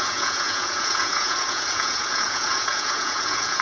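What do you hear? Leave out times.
Consul Maré 7.5 kg top-loading washing machine in its spin cycle, the drum spinning fast and running steadily.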